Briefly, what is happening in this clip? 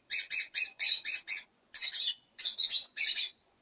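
Rosy-faced lovebirds chirping during mating.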